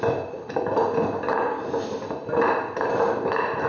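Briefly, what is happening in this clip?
Rusty steel brake disc, the base of a homemade coil-spring stool, rolling and scraping on its rim over concrete paving stones as the stool is tilted far over.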